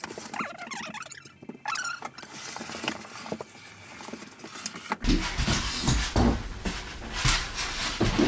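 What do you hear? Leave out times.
Polystyrene packing pieces and cardboard from a dishwasher being handled and carried: rustling, clicks and knocks.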